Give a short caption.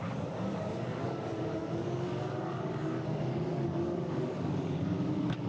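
Several speedway saloon race cars' engines running hard and revving as they lap together, their pitch rising and falling as they pass and go through the turns.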